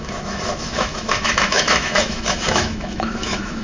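Knife and fork sawing and scraping through battered chicken balls on a plate, a run of quick scrapes and small taps against the plate as the balls are cut open.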